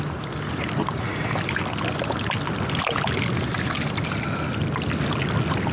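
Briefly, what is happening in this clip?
A person's body sliding and pushing through wet tidal mud and shallow water.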